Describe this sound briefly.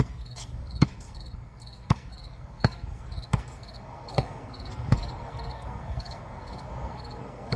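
A basketball bouncing on a concrete court: irregular single bounces and short runs of dribbles. Insects chirp throughout in a steady, evenly pulsed trill.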